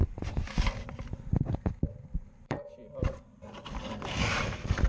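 Irregular knocks and clatter, with a brief scraping hiss about four seconds in.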